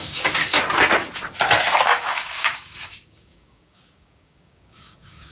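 A sheet of paper rustling and being handled as it is laid flat against a drawing pad, in a run of short scratchy sounds for about three seconds. Then quiet, with faint pencil strokes on paper near the end.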